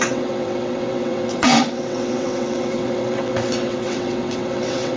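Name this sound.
gas ignition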